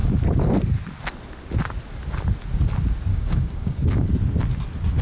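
Wind buffeting the microphone of a camera on a moving motorcycle, in uneven low gusts.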